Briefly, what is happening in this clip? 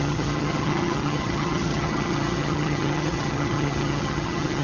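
ATV engine running under way on a trail.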